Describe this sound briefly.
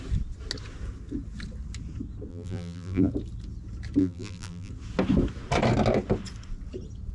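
Irregular clicks and knocks of fishing gear being handled on a small boat: metal fish-grip pliers clamping and a small caught fish being unhooked.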